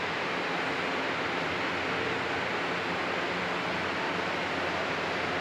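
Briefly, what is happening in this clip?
Steady, even hiss of indoor room noise.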